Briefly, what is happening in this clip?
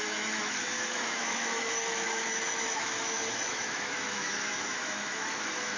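Upright vacuum cleaner running steadily on carpet, its motor noise topped by a constant high whine.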